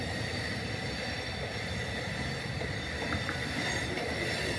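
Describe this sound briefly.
Freight train rolling past on steel wheels, its autorack cars nearest.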